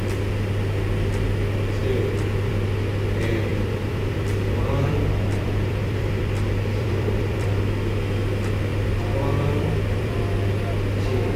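A steady low hum under a rumble of room noise, with a few faint, murmured voices at times.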